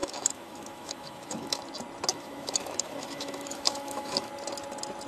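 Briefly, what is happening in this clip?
Dense, irregular clicking and scratching heard underwater: crabs' shells and legs knocking and scraping against the wire mesh of a crab trap as they crowd onto the bait. Under it runs a faint steady hum.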